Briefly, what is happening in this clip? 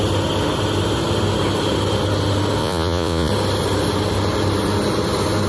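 Diesel engines of BEML BE1000 hydraulic excavators and a crawler bulldozer running steadily while digging and pushing iron ore fines.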